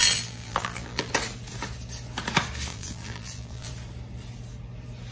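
Kitchen handling sounds around a stainless steel mixing bowl: a brief metallic clatter at the start, then scattered light clicks and taps of utensils and a spice container.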